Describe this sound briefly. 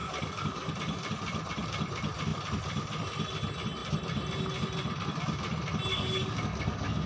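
Gas brazing torch flame burning steadily over the steady, rapid, rhythmic running of a motor.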